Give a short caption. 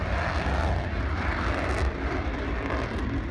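Jet aircraft engine noise.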